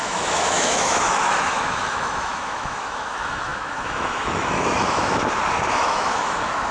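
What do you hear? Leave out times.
Road traffic heard from a moving bicycle.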